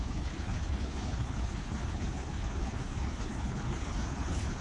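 Fast mountain stream rushing over rocks and rapids: a loud, steady wash of water noise.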